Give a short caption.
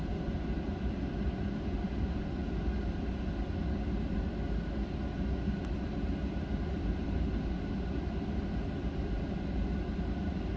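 Boeing 737-900 cabin noise heard from inside while taxiing, with its CFM56-7B engines at low taxi thrust and the cabin air running. It is a steady, even rumble with a few faint steady whining tones above it.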